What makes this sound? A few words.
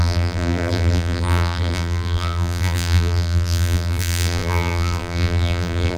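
bird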